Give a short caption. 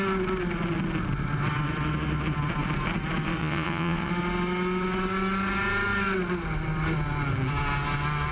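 Two-stroke Yamaha KT100 kart engine heard onboard at racing speed. Its pitch climbs steadily along each straight and drops sharply as the kart brakes for each corner, several times over.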